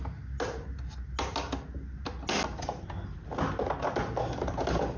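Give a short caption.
Hard plastic clicks, snaps and knocks in irregular bursts as a toy school bus is handled and its parts fitted together.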